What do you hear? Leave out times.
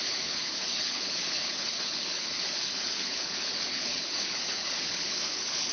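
WashTec SoftCare 2 Pro rollover car wash gantry running over a car: a steady, loud rushing hiss of air or water with a faint steady whine beneath it.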